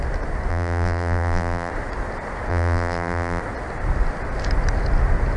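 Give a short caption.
Wind rumbling on an outdoor camera microphone.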